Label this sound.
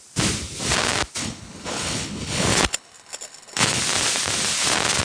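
rustling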